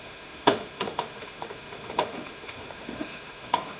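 Scattered light clicks and taps of hands handling a sheet-metal project box and working a wire onto an emergency stop switch mounted in it, the sharpest click right at the start.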